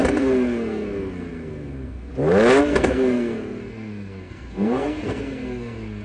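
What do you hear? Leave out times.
BMW E46 with a Supersprint sport exhaust being revved from idle: each throttle blip rises in pitch and falls back.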